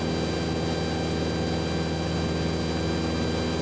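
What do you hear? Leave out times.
Cessna 172's piston engine and propeller running steadily in cruise flight, a constant even drone heard from inside the cabin.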